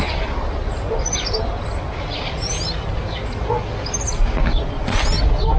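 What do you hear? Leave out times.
Birds chirping, with rustling and a few sharp snaps as weeds are pulled up by hand.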